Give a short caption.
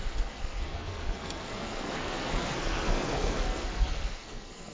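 Ocean waves washing.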